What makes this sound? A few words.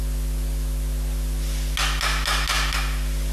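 makeup compact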